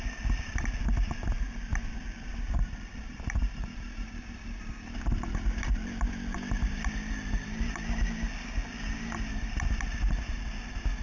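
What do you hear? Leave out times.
Motorcycle engine running at modest speed on a loose gravel track, its pitch slowly rising and falling, with frequent sharp knocks and clatter from the rough ride over a heavy low rumble.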